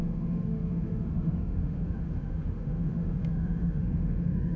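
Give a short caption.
Airbus A319 jet engines spooling up for take-off, heard from inside the cabin.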